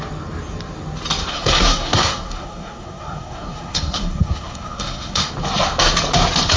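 A large dog's claws clicking and paws knocking on a hard plank floor as it scrambles about: a short cluster about one and a half seconds in and a quicker run of clicks near the end.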